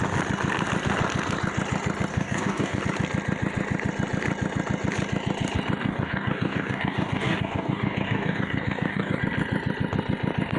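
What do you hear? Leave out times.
Small engine of a water pump draining a pond, running steadily with a fast, even beat.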